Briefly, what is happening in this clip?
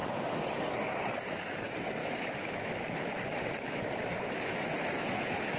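A swollen stream in flood rushes over a low concrete weir: a loud, steady noise of pouring water.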